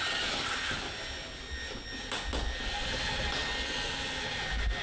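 Cordless drill running a small pilot bit through the steel door skin of a VW Transporter. A few sharp knocks and low thumps come from about halfway on.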